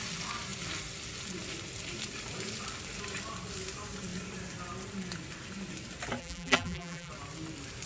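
Beaten eggs sizzling steadily as an omelette fries in oil in a frying pan, with a sharp click about six seconds in.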